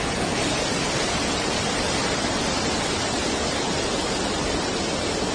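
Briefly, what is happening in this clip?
Waterfall in spate, water rushing steadily over rock, heard as an even, unbroken noise.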